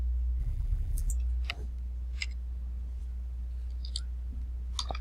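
A few faint, sparse computer keyboard keystrokes and clicks, spaced about a second apart with a quick cluster near the end, then a soft rush of breath.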